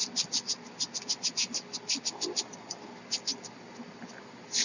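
Anhydrous copper sulfate powder being dispensed into a glass measuring cup: a fast run of light, dry scratching ticks, about six a second, that thins out after about three seconds, with a louder scratch near the end.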